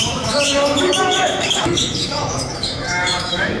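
Live basketball game sound: a ball bouncing on a hardwood court amid players' voices calling out.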